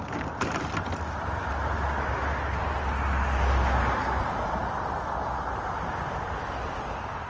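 A vehicle passing on the street: tyre and engine noise swell to a peak about three and a half seconds in, with a low rumble, then fade away.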